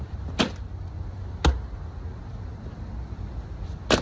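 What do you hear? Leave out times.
Milwaukee 26-inch splitting axe chopping a log of firewood: three sharp strikes.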